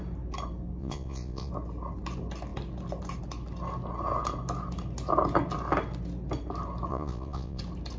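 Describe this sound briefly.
Metal fork clinking and scraping against a ceramic plate while beating a wet batter, with many quick taps and short scrapes.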